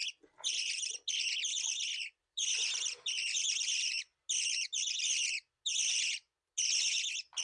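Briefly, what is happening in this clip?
Budgerigar chicks begging for food while an adult feeds them.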